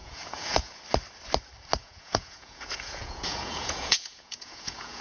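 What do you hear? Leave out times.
Wooden carver's mallet striking the head of a carved wooden tent peg to drive it into the ground.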